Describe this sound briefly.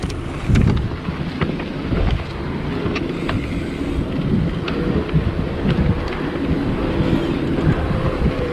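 Wind buffeting the microphone of an action camera on a mountain bike's handlebars while riding a dirt singletrack. Under it, the tyres roll over dirt and the bike gives off frequent small rattles and clicks.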